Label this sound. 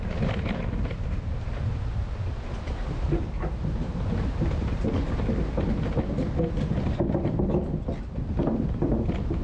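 wind noise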